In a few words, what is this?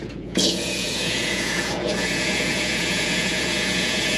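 shower head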